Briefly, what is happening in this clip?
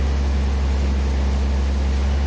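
Large sawmill band saw running with a steady low hum as its blade saws lengthwise through a trembesi (rain tree) log.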